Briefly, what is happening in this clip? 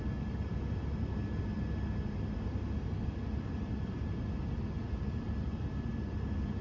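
Helicopter in flight: engine and rotor running steadily, with a thin high whine over a low rumble that never changes.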